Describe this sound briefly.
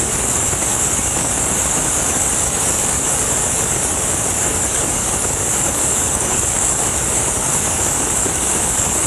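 Boeing Stearman biplane's radial engine and propeller running steadily in flight, mixed with wind rushing past the open cockpit.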